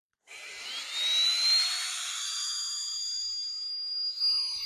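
Portable battery-powered electric air pump switched on about half a second in, its motor whine rising in pitch as it spins up and then running steadily as it pushes air through the valve of a self-inflating sleeping pad. A few low knocks come near the end.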